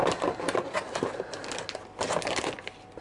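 Plastic anti-static bag around a graphics card crinkling and rustling as it is handled and lifted from its packaging, in irregular bursts of crackle that die down briefly near the end.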